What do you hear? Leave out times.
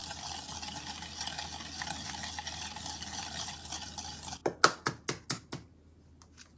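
Cake batter being mixed in a stainless steel bowl.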